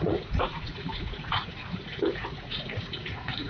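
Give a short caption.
Onions, tomatoes, green chillies and cashews sizzling in oil in a frying pan, with scattered, irregular pops and crackles.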